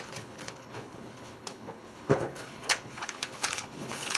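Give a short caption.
A sheet of paper being folded and creased by hand: irregular rustling with many sharp little crinkling clicks.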